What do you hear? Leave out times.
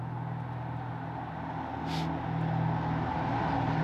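A distant engine passing by.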